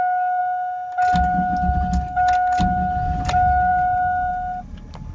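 A dashboard warning chime sounds in repeated tones while the 5.3-litre V8 of a 1999 GMC Sierra cranks over, about half a second in. The engine catches and settles into a steady idle, and the chime stops near the end. The owner believes the engine has a dead lifter.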